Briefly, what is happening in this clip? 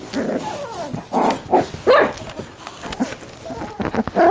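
A litter of young puppies barking, yipping and growling at play.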